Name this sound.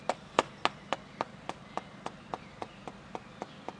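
ticking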